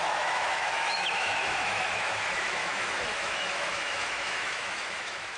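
Concert audience applauding at the end of a performance, gradually fading out near the end.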